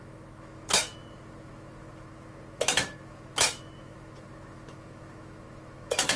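Corsa marine exhaust diverter solenoids clacking the butterfly valves over as the trigger wire is powered, three times: each time a short, ragged cluster of clacks and then a single sharp clack under a second later. The starboard valve is slow to respond, which the owner suspects is down to a bad solenoid or drag in the valve.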